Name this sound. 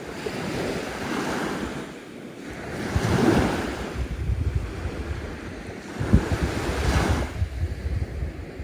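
sea waves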